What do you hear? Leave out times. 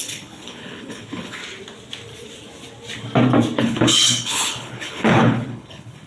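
Household clatter.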